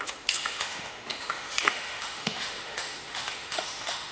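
Table tennis rally: the ball clicking off the rackets and the table in a quick, irregular run of sharp ticks, echoing in a large gym hall.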